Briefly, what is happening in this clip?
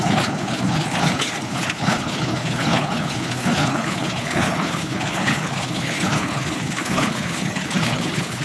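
International small square baler working in straw behind a John Deere 6125R tractor: the tractor's engine runs steadily under the repeated knocking of the baler's plunger compressing straw into bales.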